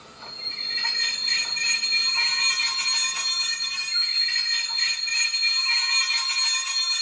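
The ESU LokSound 5 sound decoder in a gauge 1 model of a Prussian T3 steam tank locomotive playing its brake sound as the model slows: a long, high metallic brake squeal made of several steady shrill tones, starting about half a second in.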